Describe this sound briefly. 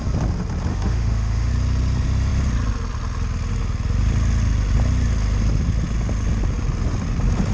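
BMW R1200GS boxer-twin engine running at low revs on the move, its pitch rising and falling with the throttle. Knocks and rattles come through as the bike rolls over a rough dirt track.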